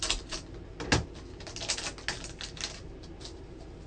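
Foil trading-card pack being opened by hand, the wrapper crinkling and tearing in a run of crackly clicks, with one sharper click about a second in, then quieter handling of the cards.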